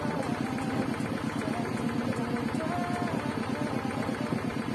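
Halved coconut scraped hard against the serrated blade of a kudkuran coconut-grater bench in rapid, even strokes, a steady rasping rhythm likened to a kuliglig hand tractor's engine.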